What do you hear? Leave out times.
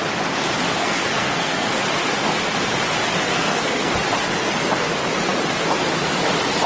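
Steady rushing, hissing noise from the audio of outdoor forest footage.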